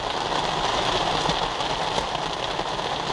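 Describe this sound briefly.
Rain falling on a Mazda MX-5's soft top, heard from inside the cabin, as a steady hiss with a low rumble underneath.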